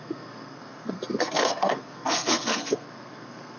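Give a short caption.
Wrapped trading-card packs and their cardboard box being handled: packs rustling and sliding against each other as they are pulled out and stacked, in a few short bursts.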